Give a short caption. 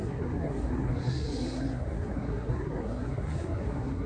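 Steady low rumble of a moving passenger train heard from inside the carriage.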